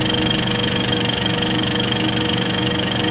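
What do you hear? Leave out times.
Steady mechanical whir of a 16mm film mechanism running, an even machine sound with several constant tones that does not change.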